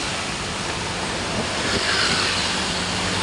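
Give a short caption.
Road traffic of cars and motorbikes running steadily.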